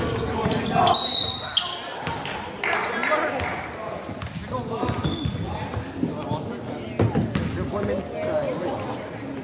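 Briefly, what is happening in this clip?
Indoor basketball game: the ball bouncing on the wooden court among many short knocks, with players and onlookers calling out, all echoing in a large gym.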